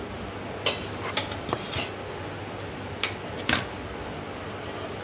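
Cumin seeds frying in oil in a nonstick pan, with a handful of scattered sharp ticks and pops over a faint background hiss.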